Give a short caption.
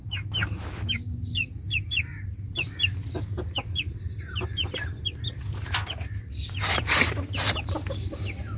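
A flock of chickens clucking, with many short calls overlapping. A few loud, sudden noises stand out.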